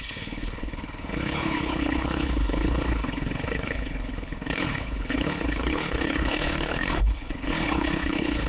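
Dirt bike engine running as the bike rides along a dirt trail, its revs rising and wavering with the throttle. A single sharp thump comes near the end.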